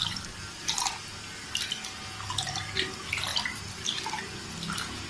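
Wooden spoon stirring milk and rice in a steel pot: faint liquid sloshing with small scattered plops, and one sharp click near the end.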